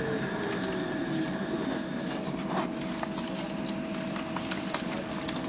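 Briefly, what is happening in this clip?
Bogdan trolleybus ride.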